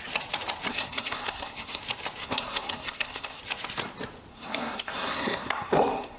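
Rapid run of small metallic clicks and rattles from hands and a tool working on a steel drive-shaft coupling and its bolts, then a single louder metal knock about six seconds in.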